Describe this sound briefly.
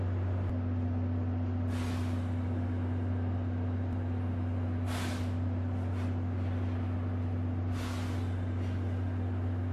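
A DE10 diesel-hydraulic locomotive idling with a steady low hum.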